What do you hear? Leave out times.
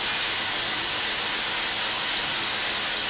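Burgsmüller L5.4 thread-whirling head cutting the flights of a screw element.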